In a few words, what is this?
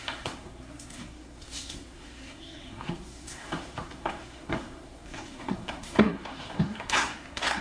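kitchen appliances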